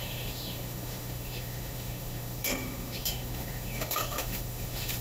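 Metal spoon clinking against a stainless-steel saucepan while food is spooned out, a few short ringing clinks from about halfway through.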